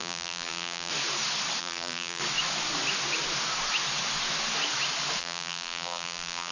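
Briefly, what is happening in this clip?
Outdoor ambience at a waterhole.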